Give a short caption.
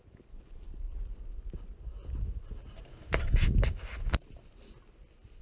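Footsteps of a hiker walking on a narrow stony hill path, with a low, uneven rumble on the microphone throughout.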